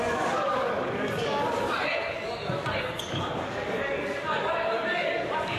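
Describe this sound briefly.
Indoor futsal play in a large, echoing sports hall: indistinct players' shouts and calls, with repeated knocks of the ball being kicked and bouncing on the wooden floor.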